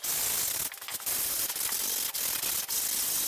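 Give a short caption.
Sandpaper on a hand sanding block rubbing over a blue craft-foam hat block.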